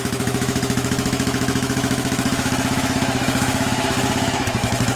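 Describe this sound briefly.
Excelsior Manxman 350cc single-cylinder four-stroke motorcycle engine running stationary through a new handbent header pipe and chrome silencer, a steady single-cylinder exhaust beat.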